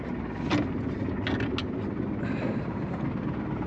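A small boat's engine running at low speed, with a few sharp knocks and clicks about a second in and in the middle.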